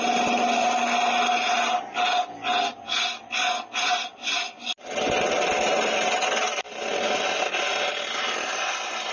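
Wooden blank spinning on a motor-driven wood lathe, shaved by a hand-held turning chisel: a continuous scraping cut. Part way through it breaks into a run of short strokes, about two or three a second, then runs steady again.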